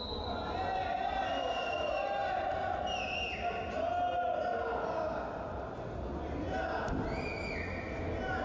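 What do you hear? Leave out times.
Men shouting over a freestyle wrestling bout in a large hall, with dull thuds of the wrestlers on the mat.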